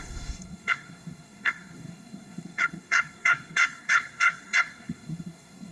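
Hen turkey yelps made on a hand-held turkey call blown at the mouth. Three single yelps come spaced apart, then a run of seven quick yelps, about three a second, each note breaking sharply downward in pitch.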